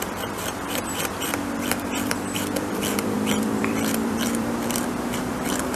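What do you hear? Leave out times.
North American beaver gnawing a tree trunk, its incisors scraping and chipping the wood in quick, irregular scrapes.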